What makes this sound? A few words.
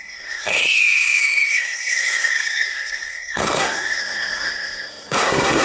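firework battery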